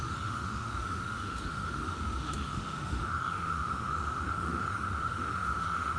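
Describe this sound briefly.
Chorus of thousands of 17-year periodical cicadas singing together: a steady, even drone held at one pitch.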